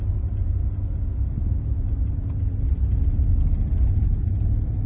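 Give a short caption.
Steady low rumble of road and engine noise inside a car's cabin as it drives on an unpaved mountain road.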